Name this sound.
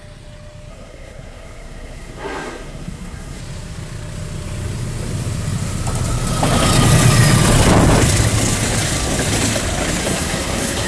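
freight train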